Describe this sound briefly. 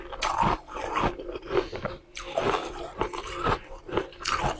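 Frosted ice being bitten off and chewed: a near-continuous run of sharp cracks and crunches between the teeth.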